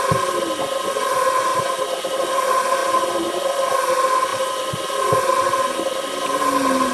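A steady hum and hiss, with a few faint clicks and scrapes from hand work on a car's fog light housing inside the front bumper.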